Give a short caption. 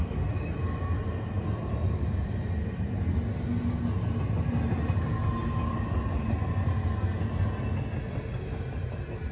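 Double-stack container train of well cars rolling steadily past: a continuous low rumble of steel wheels on the rails.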